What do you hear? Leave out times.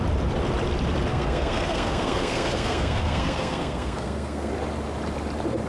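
Waterfront ambience: wind on the microphone and surf, with the low steady hum of boat engines.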